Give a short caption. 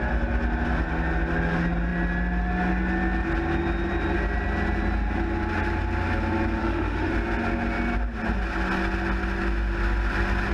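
A Sprite/Midget race car's four-cylinder engine running hard on track. The revs climb steadily and drop back in steps.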